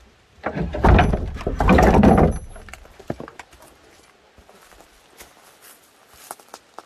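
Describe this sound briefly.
Light clinks and knocks from an old wooden door with an iron ring latch being handled.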